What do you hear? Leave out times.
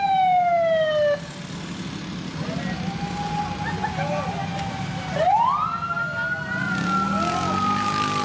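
Vehicle sirens in a moving motorcade, wailing in slow sweeps.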